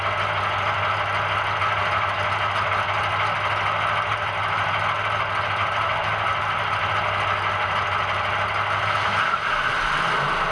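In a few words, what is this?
car engine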